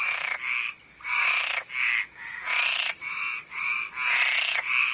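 Frog croaking: a steady run of short, grating croaks, about two a second, longer and shorter calls alternating.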